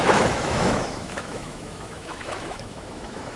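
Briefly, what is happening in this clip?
Underwater water noise picked up by a camera held below the sea surface.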